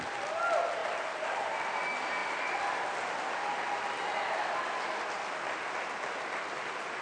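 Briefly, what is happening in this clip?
Audience applauding after a speech.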